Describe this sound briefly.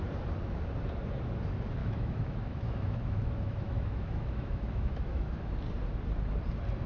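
Road traffic on a busy city road.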